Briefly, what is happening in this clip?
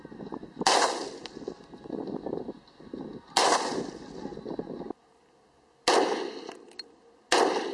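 Rifle shots from an SKS semi-automatic rifle, each a sharp crack with a short ringing tail.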